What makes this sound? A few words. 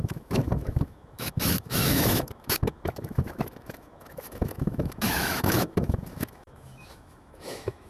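drill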